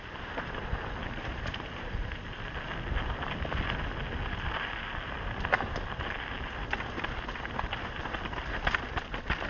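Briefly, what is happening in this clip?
Mountain bike riding fast down a rocky dirt singletrack: tyres rolling and crunching over dirt and stones and the bike rattling over bumps, with wind rushing over the microphone.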